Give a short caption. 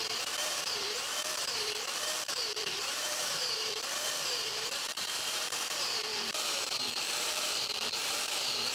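Angle grinder grinding the thermal rubber coating off a rubber training dummy, its pitch wavering as the disc bites and eases.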